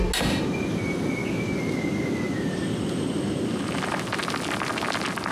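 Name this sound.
cooking pot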